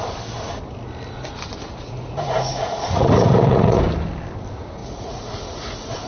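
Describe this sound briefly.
Airbrush spraying paint in short passes, a high hiss that comes and goes.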